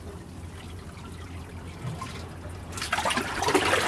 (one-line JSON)
{"title": "Rockport, MA, USA - Inside the Jetty", "date": "2012-05-26 15:05:00", "description": "I took a slight risk and placed my microphone recorder inside the rocks of the Jetty a little closer to the water. I didn't want to leave it for long.", "latitude": "42.66", "longitude": "-70.61", "altitude": "2", "timezone": "America/New_York"}